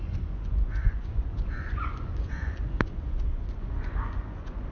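A crow cawing over and over, harsh calls about one a second with a short pause midway. A single sharp click sounds about three seconds in, over a low rumble on the microphone.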